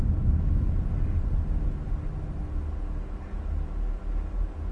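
Low, steady rumbling drone with a faint hum of held tones above it: the designed engine-room ambience of a spaceship interior.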